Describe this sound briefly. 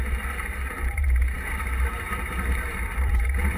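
Steady rumble of wind buffeting and ride vibration on an action camera's microphone while riding a mountain bike over a grassy track, surging now and then.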